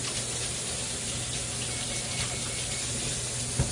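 KitchenAid stand mixer running, its motor and beater working a thick sausage-ball dough of sausage, cheese and biscuit mix with a steady, even whir.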